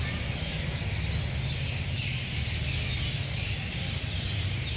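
Many small birds chirping over a steady low rumble in a station hall.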